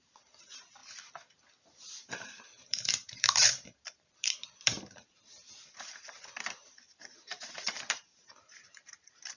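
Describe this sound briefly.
Sellotape being pulled off and torn from a dispenser and pressed onto a paper model, with the paper rustling and crinkling in irregular bursts, a few of them louder.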